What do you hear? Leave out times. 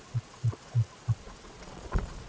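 Underwater recording.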